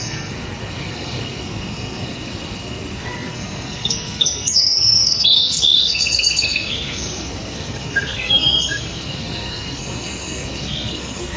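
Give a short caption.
Small birds chirping and calling.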